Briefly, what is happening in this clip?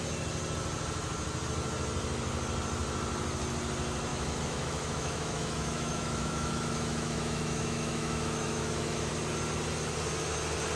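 Marine diesel engine and engine-room machinery running steadily in a ship's enclosed engine room: a loud, even drone with a constant hum of several steady tones.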